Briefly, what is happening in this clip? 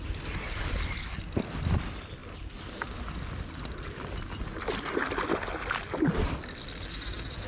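Ultralight spinning reel being cranked to bring in a hooked fish, its gears whirring in stretches, with scattered sharp clicks.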